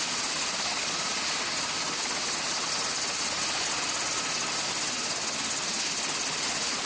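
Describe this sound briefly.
Helicopter turbine engine running, a steady even rush with a faint thin whine above it.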